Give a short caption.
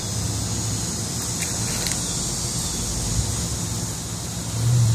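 Outdoor background.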